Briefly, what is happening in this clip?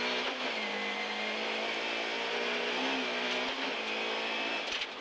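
Rally car engine heard from inside the cabin, driven hard on a gravel stage: the engine note climbs and drops back again and again as it is revved up through the gears, over a steady rush of tyre and gravel noise with scattered sharp knocks.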